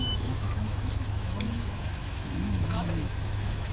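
A steady low hum with faint voices in the background, and two short high beeps right at the start.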